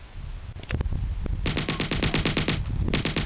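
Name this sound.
machine gun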